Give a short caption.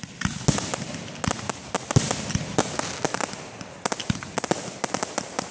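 Aerial fireworks shells bursting one after another, each a sharp bang.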